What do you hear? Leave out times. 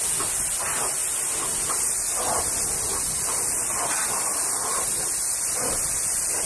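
High-pressure washer jet spraying water against a truck trailer's metal side panels: a steady, loud hiss.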